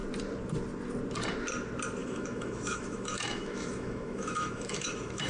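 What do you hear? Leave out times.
Hands working stiff electrical wires at a ceiling junction box: scattered small clicks, clinks and rustles of copper wire and metal at irregular moments, over a faint steady hum.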